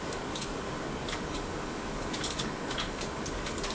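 Hands handling small craft materials: light, irregular clicks and ticks over a steady low room hum.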